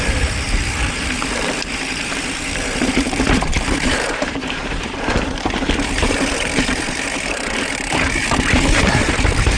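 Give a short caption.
Mountain bike being ridden over rocky singletrack: tyres rolling over rock and dirt, with many sharp knocks and rattles from the bike over bumps, under a steady rumble of wind on the microphone.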